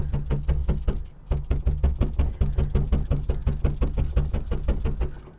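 Prym multi-needle felting tool stabbing rapidly into wool tops on a felting mat, a fast, even run of soft knocks about eight a second. It breaks briefly about one and a half seconds in and stops just before the end.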